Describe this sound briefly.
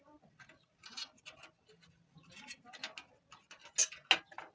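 Thin aluminium beer can crackling and crinkling as its wall is sliced with a blade and peeled back.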